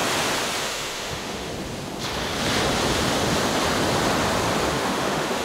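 Recorded ocean waves washing steadily, easing off for a moment and then surging back about two seconds in.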